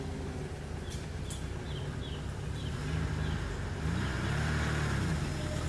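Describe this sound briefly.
Off-road vehicle's engine revving up and falling back several times as it works its wheels through deep mud.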